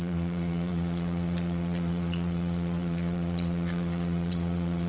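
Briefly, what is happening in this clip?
Steady low mechanical hum of a room appliance, with a few faint short clicks scattered over it.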